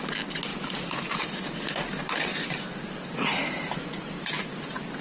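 Plastic clips of a motorcycle's battery dust cover clicking as they are unsnapped by hand: a run of sharp, irregular clicks with a brief scraping rub of plastic about three seconds in.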